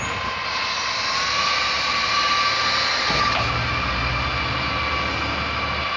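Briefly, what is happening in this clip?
Natural-gas front-loader garbage truck working its hydraulics to lift a dumpster.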